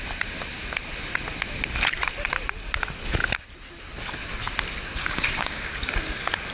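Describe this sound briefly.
Water sloshing and splashing around a GoPro held at the surface by a swimmer in a waterfall pool, over a steady rush of water.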